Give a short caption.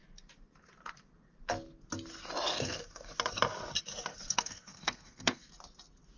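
Metal spoon clinking and scraping against stainless steel plates and bowls as food is served out, in irregular clatters with short pauses between them.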